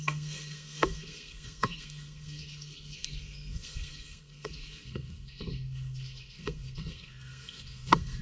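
Small knife slicing sausages on a wooden cutting board: irregular sharp knocks of the blade meeting the board, about one every second or so, the loudest near the end.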